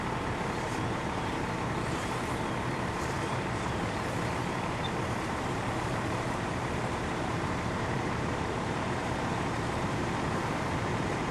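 Fire engine running at the tanker fire: a steady, loud rumbling noise with a faint steady whine through it.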